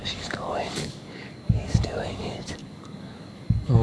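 A man whispering under his breath in two short breathy stretches, with a few low thumps at the start and just under two seconds in.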